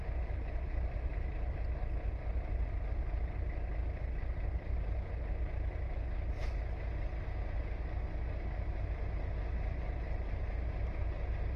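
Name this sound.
road traffic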